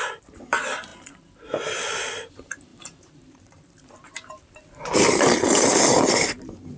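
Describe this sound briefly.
Close-up eating sounds of a person chewing and crunching through instant ramen and radish kimchi. Irregular bites and mouth noises run throughout, with a few louder bursts.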